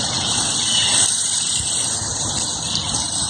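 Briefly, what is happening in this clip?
Fidget spinner spinning between the fingers, its bearing giving a steady high-pitched whirring hiss.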